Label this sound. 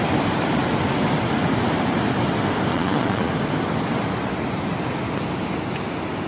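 dam release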